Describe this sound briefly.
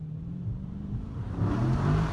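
2016 Dodge Challenger Scat Pack Shaker's 6.4-litre HEMI V8 heard from inside the cabin.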